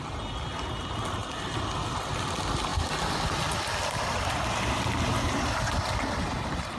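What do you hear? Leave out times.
A 2007 Toyota Corolla GLi 1.3 driving up a concrete lane and past.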